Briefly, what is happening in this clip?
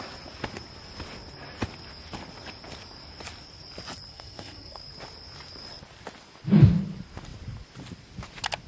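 Footsteps of hikers walking up a dirt mountain trail.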